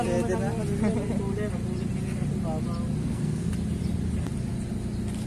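Turbocharged 1.3-litre Toyota 4E-FTE engine idling steadily. The owner says it doesn't run right yet because it was hastily put together.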